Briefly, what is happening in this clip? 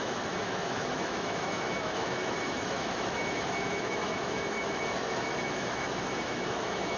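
High-speed 1+6 skip stranding machine (630 mm bobbins) running: a steady whir with a constant high-pitched whine.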